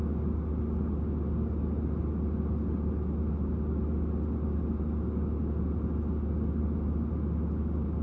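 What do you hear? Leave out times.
Steady cabin drone of a jet airliner in flight: a deep engine hum under airflow rush.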